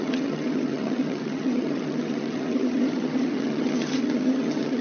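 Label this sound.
paintbrush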